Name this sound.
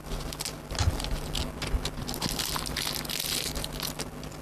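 seaweed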